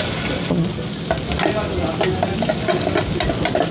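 Gopchang and vegetables sizzling on a round grill pan at the table, with a run of sharp metallic clinks from about a second in as metal tongs scrape and knock against a steel bowl and the pan while food is added.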